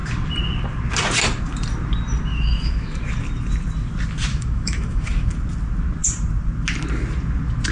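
Hands handling a small-engine spark plug wire and its boot on an ignition coil: a brief rustle early on and a few light clicks near the end, over a low steady background with faint high chirps.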